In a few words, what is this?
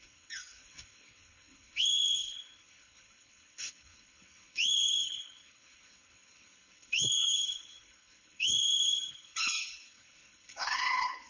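lory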